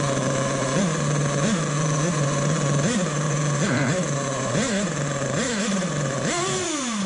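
Nitro glow engine of a Losi 8IGHT truggy idling with the glow plug igniter still on, freshly started after long storage. It gets a string of short throttle blips, then one longer rev about six and a half seconds in that falls back to idle.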